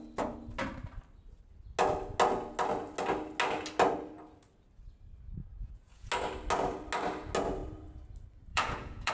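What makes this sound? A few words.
hammer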